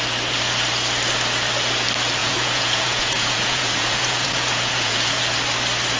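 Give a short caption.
Underwater ambient from a hydrophone: a steady hiss over a low hum, with scattered faint clicks and crackles.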